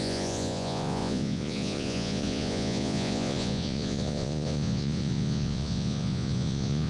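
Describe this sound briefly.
Street traffic.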